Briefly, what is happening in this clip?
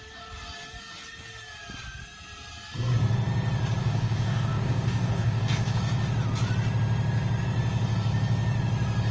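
A motor running steadily.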